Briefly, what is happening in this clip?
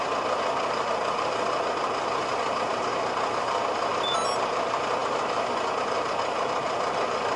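Tractor's diesel engine idling steadily.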